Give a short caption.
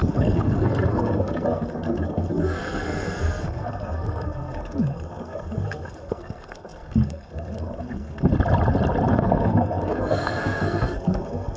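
Underwater breathing through a scuba regulator.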